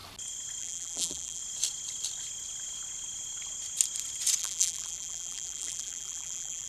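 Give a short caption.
Shallow creek flowing over rocks, a steady trickling rush.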